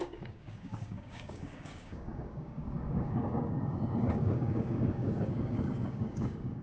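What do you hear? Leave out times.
Sapporo city streetcar passing close by on its rails.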